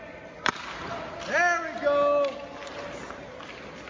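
A single sharp crack of a hockey stick striking a puck on a shot, about two-thirds of a second in. About a second later comes a loud two-part shout.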